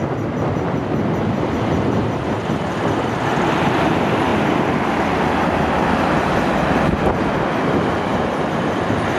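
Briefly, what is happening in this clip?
Diesel trains moving through the rail yard: a steady rumble of engines and wheels on the track.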